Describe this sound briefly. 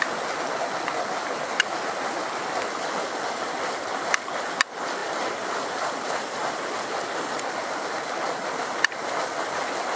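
Steady rushing of a fast mountain river, with a few faint clicks, and the sound cutting abruptly a few times.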